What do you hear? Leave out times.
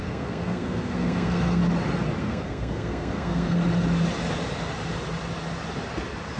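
NJ Transit Multilevel double-deck passenger coaches rolling past as the train departs.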